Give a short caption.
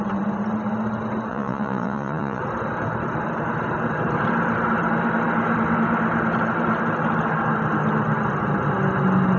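Heavy truck's diesel engine running steadily under way, with road noise.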